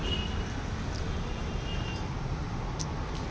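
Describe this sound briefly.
Steady low background rumble with a few faint short clicks.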